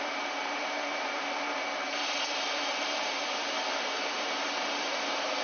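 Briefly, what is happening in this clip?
A steady fan-like hiss with a few faint steady tones runs throughout.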